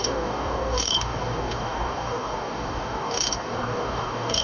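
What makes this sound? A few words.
ratchet wrench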